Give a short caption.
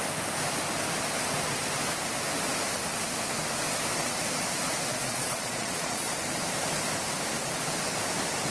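Small waterfall cascading over boulders into a pool: a loud, steady rush of falling water.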